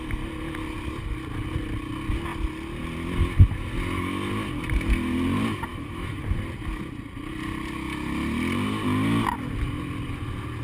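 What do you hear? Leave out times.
Dirt bike engine running as the bike rides a rough dirt trail, its revs rising and falling with the throttle.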